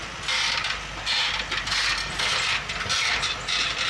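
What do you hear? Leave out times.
Case Puma tractor engine running steadily at a distance while its reversible plough is lifted and turned over.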